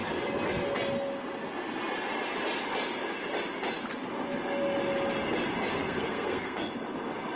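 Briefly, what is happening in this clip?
Passenger coaches of a departing train rolling past close by.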